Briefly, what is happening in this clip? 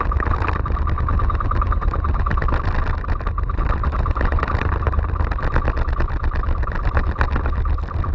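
Outrigger fishing boat's engine running steadily at a constant speed while trolling through choppy sea.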